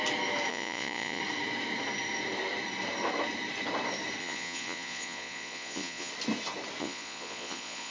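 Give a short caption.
Electric commuter train braking to a stop at a station, heard from inside the car: the running noise and motor tones fall in pitch and fade, over a steady high squeal.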